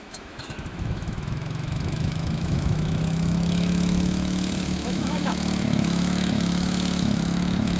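Small engine-driven water pump comes up to speed about one and a half seconds in, then runs steadily, pumping river water through its hose.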